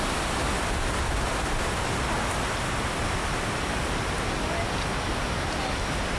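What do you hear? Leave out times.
Steady rushing of a fast-flowing, muddy stream, with a low rumble underneath.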